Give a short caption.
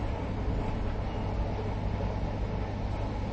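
ER9M electric multiple unit running along the track: a steady low rumble and hum.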